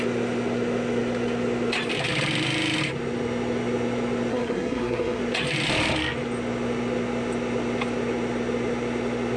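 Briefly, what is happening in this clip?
Steady electric hum of an industrial sewing machine's motor running while the machine sits idle, with several short bursts of rustling as the nylon backpack is handled and pushed under the presser foot, the last ending in a dull thump.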